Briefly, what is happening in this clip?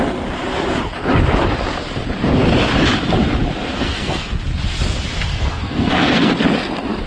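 Snowboard riding over groomed snow.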